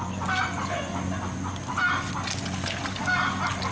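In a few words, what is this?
chicken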